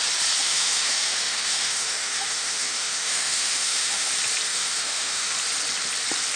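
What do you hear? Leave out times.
Pieces of rooster sizzling in oil in a wide pan over a wood fire.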